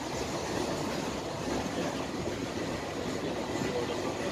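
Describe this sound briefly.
Passenger train running fast, heard from inside the carriage: a steady, even running noise.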